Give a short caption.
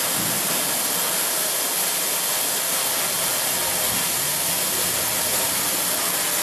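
Desktop laser cutting machine running while it cuts wooden sheet: a steady hiss of air blowing through the cutting head's nozzle, with a faint whine from the gantry motors that wavers in pitch as the head changes direction.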